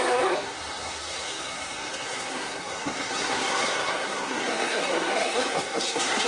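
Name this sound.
passenger train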